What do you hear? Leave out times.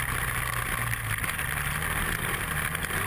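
Dual-sport motorcycle engine running while riding a dirt road, its pitch dipping and rising a few times with the throttle, over a steady rushing noise.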